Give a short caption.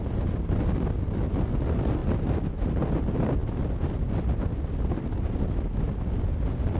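Wind rushing over a helmet-mounted camera's microphone on a motorcycle at highway speed, steady and loud, with engine and road noise mixed in underneath.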